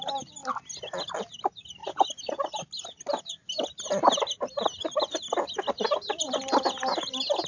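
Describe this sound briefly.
A brood of chicks peeping continuously in high, rapid cheeps, with hens clucking lower among them now and then.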